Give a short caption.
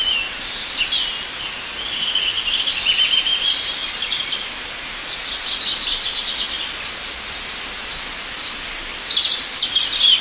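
Birds singing: many short high chirps, quick trills and curving whistles, one after another, over a faint hiss.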